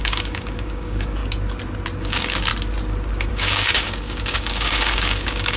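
Clear plastic wrapping crinkling and rustling as new kitchen knives are pulled out of it, with light clicks of handling; the loudest rustle comes about three and a half seconds in.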